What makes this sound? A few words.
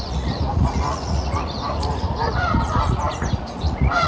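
goose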